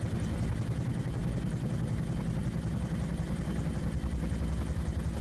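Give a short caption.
Bell UH-1 "Huey" helicopter in flight, heard from on board: the steady, rapid beat of its two-blade main rotor over the turbine engine, with a thin, steady high whine.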